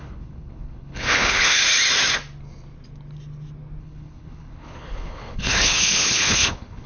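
Two hard blasts of air, each about a second long, blown into a laptop's CPU cooling fan to spin it and check for a suspected bearing noise.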